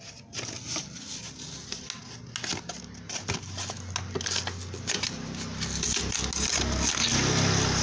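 Plastic and paper packaging crinkling, with many sharp clicks, as new clutch friction plates are handled and unwrapped. A low steady hum runs underneath and grows louder from about halfway through.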